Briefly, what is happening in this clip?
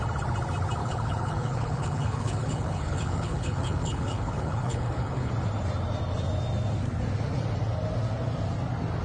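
Steady low rumble of vehicle engines and road noise, with a siren wailing faintly on and off.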